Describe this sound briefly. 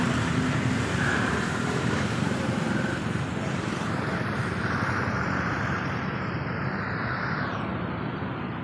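Road traffic, cars and motorbikes going by.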